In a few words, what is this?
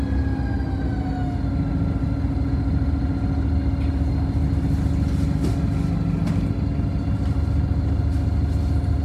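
bus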